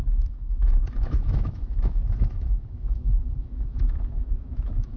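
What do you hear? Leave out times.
Heavy RS New Vision electric scooter riding over a rough forest track: a continuous low rumble dense with rapid knocks and rattles as the scooter is jolted by the bumps.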